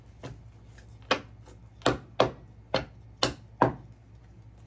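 About seven sharp taps or knocks on a hard tabletop, coming at an uneven pace of one to two a second, with a low room hum beneath.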